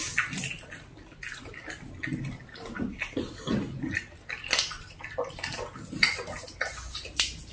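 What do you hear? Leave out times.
Dogs eating raw duck meat: wet, irregular chewing, smacking and licking sounds.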